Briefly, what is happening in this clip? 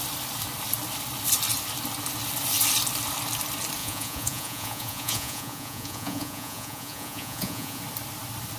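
Plantain slices frying in hot oil in a frying pan: a steady sizzling hiss that swells several times as more slices are laid in and turned.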